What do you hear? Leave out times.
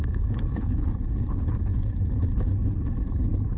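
Wind buffeting the microphone of a camera riding on a cyclocross bike, mixed with tyre rumble over bumpy grass: a loud, steady low rumble.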